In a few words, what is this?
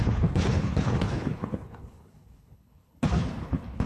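fireworks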